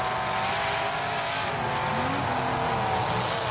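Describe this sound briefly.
Big-tired mud-bog truck engines revving hard as the trucks churn through deep mud, the pitch rising and falling several times.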